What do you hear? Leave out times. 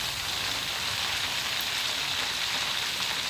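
Chicken frames deep-frying in hot oil in a steel wok: a steady sizzle with a few scattered pops.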